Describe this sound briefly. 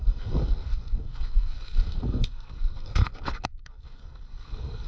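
Wind buffeting the camera microphone in a gusting low rumble, with water splashing and gurgling as a fish is netted and lifted from the river in a landing net.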